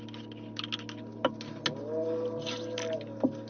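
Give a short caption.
Stick stirring white acrylic paint in a plastic yogurt container.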